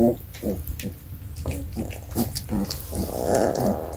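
A litter of three-week-old chocolate Labrador puppies eating gruel from one bowl: faint short grunts and squeaks among wet eating noises, a little louder near the end.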